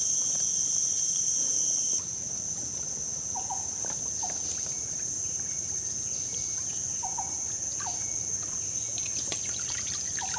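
Steady high-pitched drone of insects in swampy forest, which drops and changes about one and a half seconds in. Short chirps recur every few seconds over faint water trickling and splashing from wading and handling a fish trap.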